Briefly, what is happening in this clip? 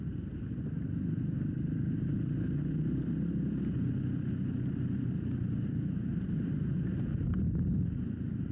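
2008 Kawasaki KLR 650's single-cylinder engine running while riding a dirt road, with road and wind noise.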